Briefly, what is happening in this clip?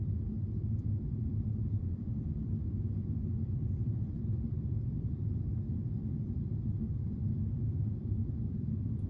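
Steady low rumble of an airliner cabin on final approach.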